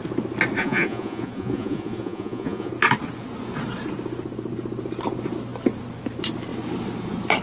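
Chopsticks scraping through cooked rice and clicking against the aluminium Trangia TR-210 mess tin and a metal cup: a handful of sharp single clicks spread out, the loudest near the end, over a low steady hum.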